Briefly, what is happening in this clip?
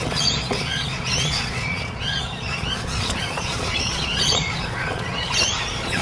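Birds chirping: many short, quick calls that rise and fall in pitch, repeating throughout, over a faint steady low hum.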